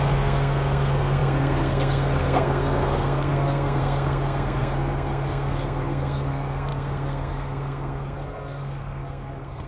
Berlin: Vermessungspunkt Maybachufer / Bürknerstraße - Klangvermessung Kreuzkölln ::: 02.03.2011 ::: 09:47